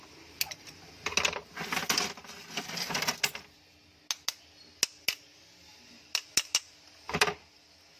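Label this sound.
screwdriver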